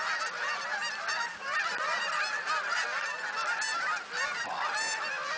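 A flock of Canada geese honking, many calls overlapping without a break.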